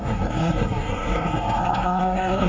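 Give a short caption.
Porsche 968's 3.0-litre four-cylinder engine heard from inside the cabin under track driving.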